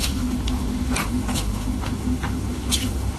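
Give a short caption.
Close-miked eating: wet chewing and small mouth clicks as a person eats Maggi noodles and chicken biryani, over a steady low hum.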